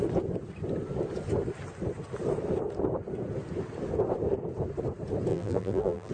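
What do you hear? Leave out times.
Wind buffeting the camera microphone in uneven gusts, with footsteps on flat stepping stones set in grass.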